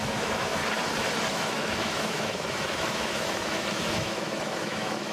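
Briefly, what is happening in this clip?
Sikorsky S-76 air ambulance helicopter lifting off and climbing away: a loud, steady, rapid beat of the main rotor.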